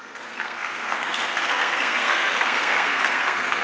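Applause, building over the first second and then steady.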